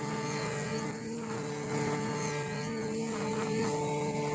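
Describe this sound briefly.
Brush cutter with 2.2 mm nylon trimmer line running at a steady high speed while cutting long grass, its small engine giving an even buzz.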